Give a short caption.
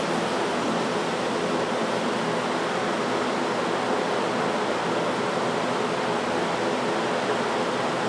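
Steady, even rushing noise with a faint low hum under it, unchanging throughout, with no distinct events.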